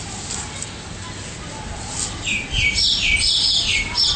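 A bird calls with a quick run of about half a dozen high chirping notes, starting about halfway through. Faint rustling of dry grass mulch being handled runs underneath.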